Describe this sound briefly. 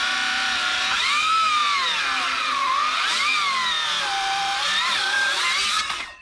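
Circular saw cutting through a 4-inch timber fence post at its widest bevel. Its motor whine dips and recovers in pitch as the blade labours in the wood.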